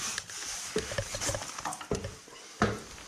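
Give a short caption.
Footsteps climbing the wooden stairs of a church bell tower.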